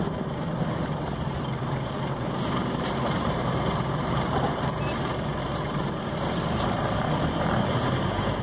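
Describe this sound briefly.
Scania OmniCity CN270UB city bus under way, heard from inside: the diesel engine runs with a steady low drone over road and cabin noise.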